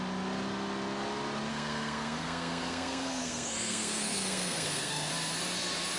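Multi-turbocharged International Harvester diesel super stock pulling tractor running hard under load during a pull. Its engine note rises a little about halfway through and then sags, while a high turbocharger whine climbs steeply and holds near the end.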